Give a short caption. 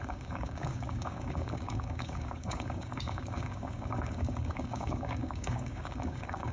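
A pot of brown lentils boiling on the stove: a steady bubbling with many small irregular pops, a few of them louder.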